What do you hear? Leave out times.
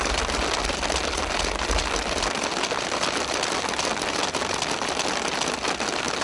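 Many paintball markers firing at once in a fast, continuous rattle of pops.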